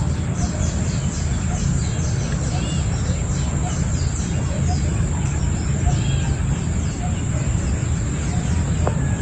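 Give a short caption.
Evening outdoor ambience: scattered bird calls over a steady low background rumble.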